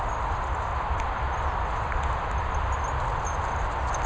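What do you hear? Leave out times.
Wind rumbling on the microphone of a handheld camera, with a continuous run of soft, quick footfalls on grass.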